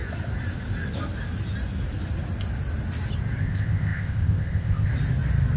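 Outdoor ambience over a weedy pond: a steady low hum, with a few short, faint high bird chirps and some light clicks scattered through.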